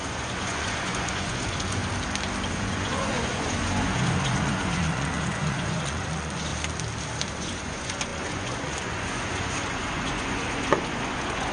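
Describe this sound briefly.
Hot oil sizzling and crackling in a black iron wok as finely chopped aromatics fry in it, over a low steady rumble.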